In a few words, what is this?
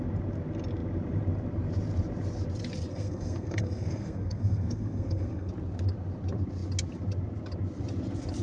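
car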